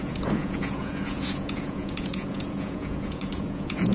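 Marker pen writing on paper on a clipboard: a quick, irregular run of short, sharp squeaks and taps as the letters are stroked out, over a faint steady low hum.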